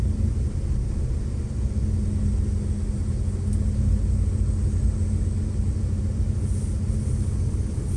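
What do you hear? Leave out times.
Steady low rumble of car engines idling in stopped traffic, with a few brief faint clicks.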